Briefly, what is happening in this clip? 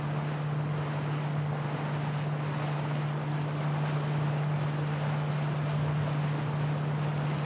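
A boat's engine running at a steady, unchanging low drone, with wind buffeting the microphone and water noise.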